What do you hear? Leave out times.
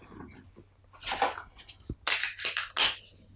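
AA batteries being pressed into a plastic TV remote's battery compartment.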